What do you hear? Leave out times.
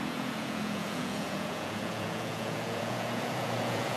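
Dense rush-hour road traffic: a steady wash of engine and tyre noise from many vehicles.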